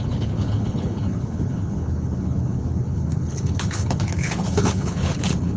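Metal hive tool prying and scraping at the wooden top of a bee nuc box, a run of sharp clicks and scrapes from about three and a half seconds in, over a steady low hum.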